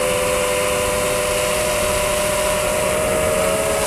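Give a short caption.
FPV quadcopter's electric motors and propellers whining at one steady pitch, recorded by the GoPro mounted on the drone.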